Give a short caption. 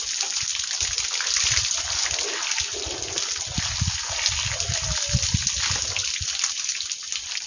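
Water spraying from a garden hose and splashing down onto a person showering under it and onto the grass: a steady hissing splatter.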